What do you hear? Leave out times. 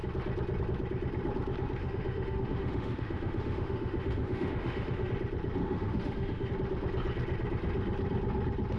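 Boat engine running steadily at a constant speed with an even throb.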